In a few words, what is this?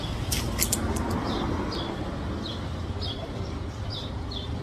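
bird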